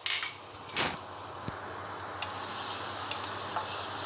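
Minced garlic sizzling in hot oil in a nonstick frying pan, a steady frying hiss, with two sharp knocks in the first second and a wooden spatula stirring near the end.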